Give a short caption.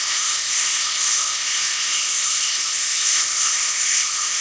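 Angle grinder grinding steel: a steady, high-pitched grinding noise that runs on without a break.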